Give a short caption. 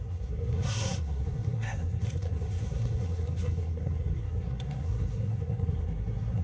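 Side-by-side UTV engine working at low speed as it crawls over rocks.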